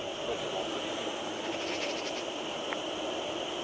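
Steady hiss of steam escaping from a live-steam model Ivatt 2-6-2 tank locomotive standing in steam, with a few faint clicks around the middle.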